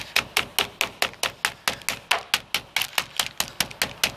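Meat tenderizer mallet pounding chicken breasts through a plastic zip-top bag on a wooden cutting board: a steady run of blows, about four a second, flattening the meat.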